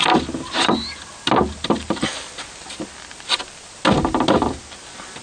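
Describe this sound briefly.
Wooden boards and framing timber being handled.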